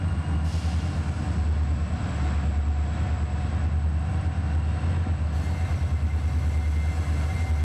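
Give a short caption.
Diesel freight locomotives running as the train pulls slowly through. Their deep engine rumble grows a little louder as the lead unit nears.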